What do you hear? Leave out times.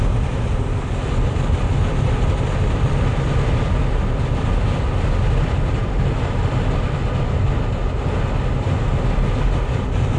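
Steady low road and engine rumble heard inside the cabin of a Land Rover Discovery 4 as it drives along.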